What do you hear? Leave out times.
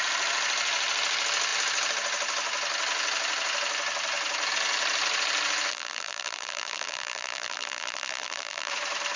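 Doll 365 twin-cylinder toy steam engine running fast on live steam: a rapid mechanical clatter from the cylinders and linkage over a steady steam hiss.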